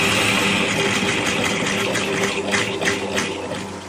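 Tap water spurting and splashing in uneven surges into a washbasin onto a cloth filter bag, as the household supply pipe is pulse-flushed to drive out sediment. A faint steady hum runs underneath, and the flow eases off near the end.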